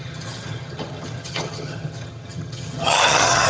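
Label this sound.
breathing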